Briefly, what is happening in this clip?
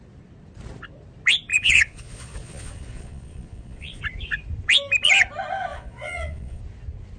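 Red-whiskered bulbul singing.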